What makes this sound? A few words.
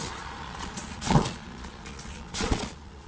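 book pages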